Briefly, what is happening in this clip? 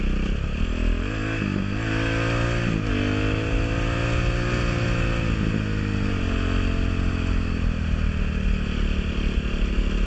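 Enduro dirt bike engine running on a ride.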